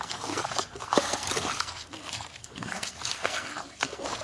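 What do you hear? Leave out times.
Hands sloshing and splashing in shallow muddy water, groping through mud and weeds to catch fish by hand, in irregular bursts with wet slaps and clicks.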